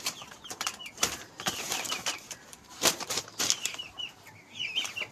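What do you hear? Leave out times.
Blankets and cloth covers rustling and flapping as they are pulled about over a chicken cage, with chicks cheeping and clucking throughout and a few sharp knocks.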